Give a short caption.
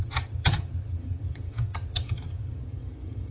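Computer keyboard keystrokes: single key presses and short runs of presses, irregularly spaced, over a faint steady low hum.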